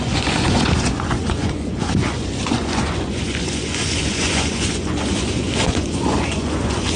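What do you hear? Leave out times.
Bubble wrap and plastic packing crinkling and rustling as a parcel is unpacked by hand.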